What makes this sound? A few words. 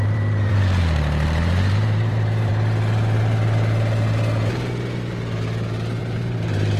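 autocannon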